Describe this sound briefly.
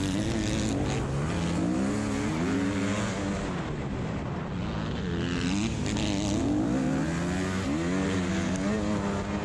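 Motocross bike engine revving hard and easing off over and over as it is ridden round the track.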